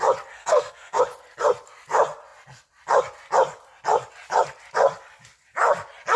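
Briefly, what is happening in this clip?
Squirrel dog barking treed, the sign that it has a squirrel up the tree.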